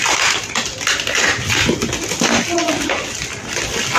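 Plastic stretch wrap on a parcel crinkling and rustling under the fingers in short, irregular scratches.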